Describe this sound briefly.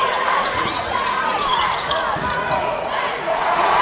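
Live basketball game sound in a gym: a basketball being dribbled on a hardwood court, sneakers squeaking, and a crowd of voices chattering.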